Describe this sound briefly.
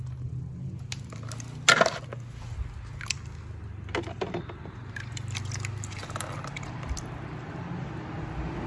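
Toy cars handled in a water-filled plastic tub: low muffled water and handling noise with a handful of sharp clicks and knocks as the toys hit the plastic.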